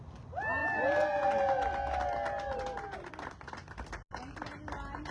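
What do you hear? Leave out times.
A small group cheering and applauding.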